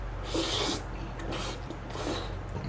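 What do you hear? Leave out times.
Close-up eating sounds of a man taking forkfuls of cheese-baked spaghetti.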